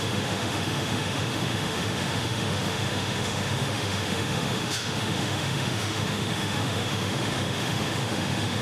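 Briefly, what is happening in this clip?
Steady, loud noise of a glassblowing workshop's gas-fired furnaces and their blowers running, with a few light clicks.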